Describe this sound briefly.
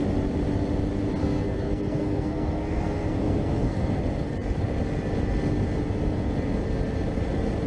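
Scooter engine running steadily at cruising speed, its pitch drifting slowly up and down, under heavy wind rumble on the microphone.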